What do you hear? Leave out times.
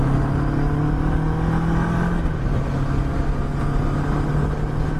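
Macbor Montana XR5 motorcycle engine running at a steady road cruise with wind and road noise.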